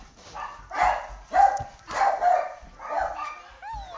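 Guinea pigs wheeking: a run of short squealing calls about twice a second, then near the end a longer whistling call that slides down in pitch.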